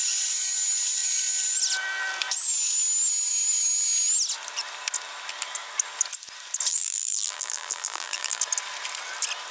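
Corded Craftsman electric chainsaw running in three bursts as it cuts through logs: two of about two seconds each, then a short one. Scattered clicks and knocks follow in the second half.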